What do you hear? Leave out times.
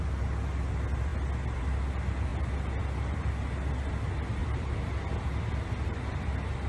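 Steady rushing cockpit noise of an airliner in flight above the clouds: airflow over the flight deck and a deep, even rumble, unchanging throughout.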